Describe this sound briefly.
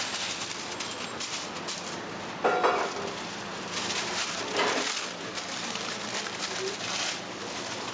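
Paper and flatbread rustling as sandwiches are wrapped by hand, over a steady kitchen hum.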